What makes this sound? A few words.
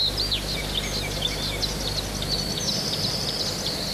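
songbird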